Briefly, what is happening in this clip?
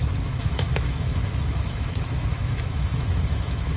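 Split firewood burning in the firebox of a traditional Korean clay stove, crackling with scattered small pops over a steady low rumble.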